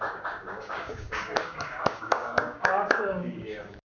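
Several people's voices and laughter with a dozen or so sharp, irregular taps and clicks, which cut off suddenly at the end.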